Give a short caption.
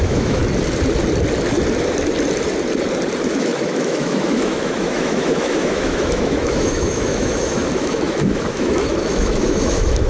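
Creek water rushing steadily over a shallow riffle.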